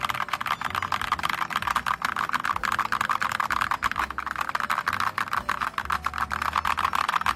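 Fast, continuous typing on a Royal Kludge RK Round wireless mechanical keyboard with round typewriter-style keycaps: a dense, even rattle of key clicks.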